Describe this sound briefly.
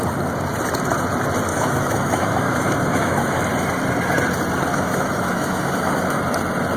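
Steady low drone of a patrol ship's diesel engines running at slow manoeuvring speed across the water, under a rushing background noise.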